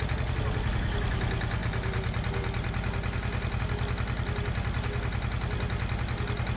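SAME tractor's diesel engine running at a steady speed while driving, with an even, rapid firing pulse.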